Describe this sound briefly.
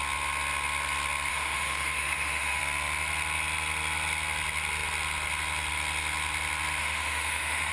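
Simonini two-stroke paramotor engine driving its propeller in flight, running steadily with its pitch wavering slightly as the throttle shifts.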